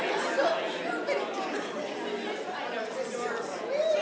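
Several voices talking at once, echoing in a large hall.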